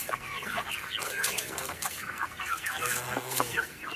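Chickens clucking, many short calls in quick succession.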